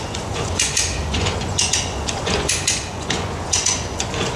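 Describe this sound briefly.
Hand-cranked cable winch ratcheting as its handle is worked.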